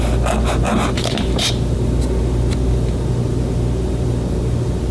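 A flexible fountain pen nib scratching across paper in a handful of short, quick strokes over the first second and a half or so, then only a low steady hum. The nib has lost its ink flow after being pressed too hard, which the writer puts down to pushing it too much.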